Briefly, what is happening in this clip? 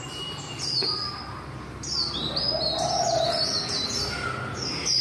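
Female white-eye (vành khuyên) giving its 'líu' chatter: quick runs of short, high, down-slurred chirps, the call keepers play to stir male white-eyes into singing. A steady low hum runs underneath.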